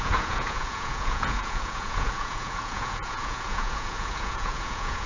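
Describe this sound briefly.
Car driving slowly over a rough, patched asphalt road, heard from inside the cabin: a steady engine and road rumble with a few short knocks from bumps.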